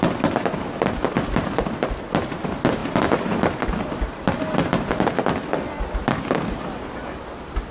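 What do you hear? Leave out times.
Extra-large star mine fireworks salvo.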